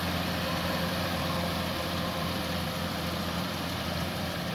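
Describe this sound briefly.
Kubota DC-105X combine harvester running steadily while cutting rice, a continuous low engine drone.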